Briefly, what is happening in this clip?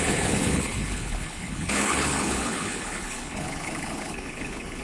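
Tata Indica V2 hatchback engine running, heard in several short spliced sections that change abruptly.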